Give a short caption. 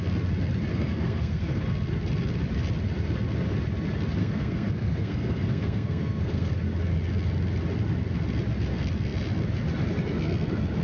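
Steady, loud low rumble of a passenger jet's engines and airflow heard from a window seat inside the cabin.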